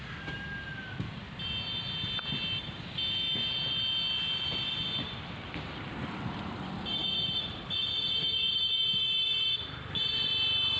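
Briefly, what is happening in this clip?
A high-pitched vehicle horn honking in three long spells, over the steady low rumble of a passing train of automobile carrier coaches.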